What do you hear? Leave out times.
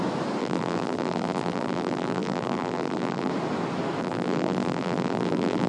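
Ocean surf breaking on the beach.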